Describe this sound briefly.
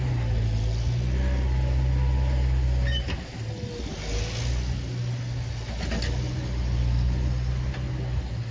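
Bobcat skid-steer loader's engine running under varying load, its low rumble swelling and easing, with a few sharp knocks.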